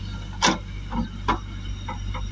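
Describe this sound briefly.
JCB backhoe loader's diesel engine running steadily as its bucket pushes soil back into a pipeline trench, with several short sharp knocks and clatters from the bucket and falling earth.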